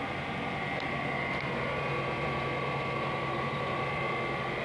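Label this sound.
machinery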